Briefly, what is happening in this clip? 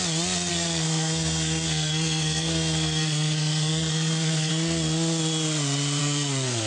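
Two-stroke chainsaw revved in several short bursts.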